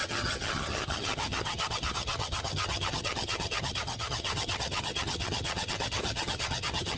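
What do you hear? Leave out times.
Turtle Wax Power Out's clip-off brush scrubbing cleaner foam into a cloth car seat in rapid back-and-forth strokes.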